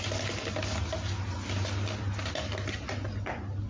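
Hand whisk beating eggs and sugar in a bowl: fast, irregular clicking and tapping of the wires against the bowl, thinning out near the end.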